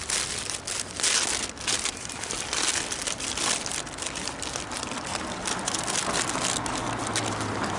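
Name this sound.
paper wrapper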